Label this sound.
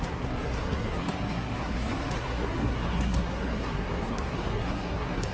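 traffic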